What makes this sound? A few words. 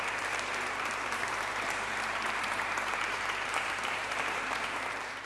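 audience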